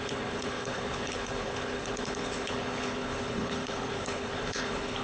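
Small plastic parts of a Transformers G1 Seacon figure (Overbite) clicking and snapping as the toy is transformed by hand: scattered light clicks, with two sharper ones about four and a half seconds in and near the end.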